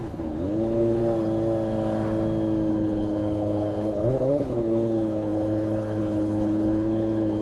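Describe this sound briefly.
Kawasaki ZX-25R's 250 cc inline-four engine running at low revs in crawling traffic, the pitch dipping and rising again and again with small throttle openings.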